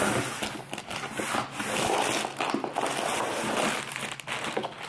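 Packing material rustling and crinkling as hands rummage through an opened shipping box: a dense run of crackles that dies down near the end.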